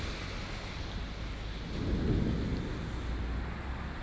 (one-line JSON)
{"title": "Sec., Xinyi Rd., Da’an Dist., Taipei City - Walking on the road", "date": "2015-07-23 13:14:00", "description": "walking in the Street, Traffic noise, Sound of thunder", "latitude": "25.03", "longitude": "121.56", "altitude": "24", "timezone": "Asia/Taipei"}